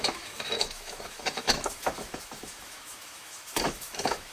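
Handling noise of a small mower tire on its rim being worked onto a Harbor Freight mini tire changer's steel spindle: scattered clicks, light scrapes and rubber rubbing, with two louder knocks near the end as the wheel goes down onto the changer.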